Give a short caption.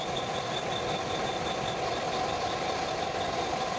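Paint spray gun and its air supply running steadily: a constant motor hum with a high, slightly wavering whine.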